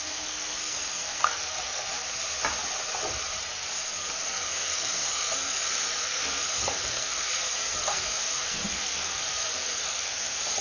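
Chopped vegetables sizzling steadily in hot oil in a nonstick pot while a wooden spoon stirs them, with a few light taps of the spoon against the pot.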